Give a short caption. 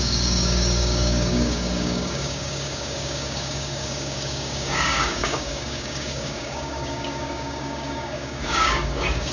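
HAAS Minimill HE vertical machining center running a cut with flood coolant spraying on the tool: a steady motor hum over the hiss and splash of coolant.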